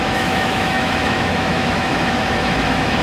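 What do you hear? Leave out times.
HOLZTEK TECTRA 328 CNC panel saw running, a steady machine hum with a constant whine.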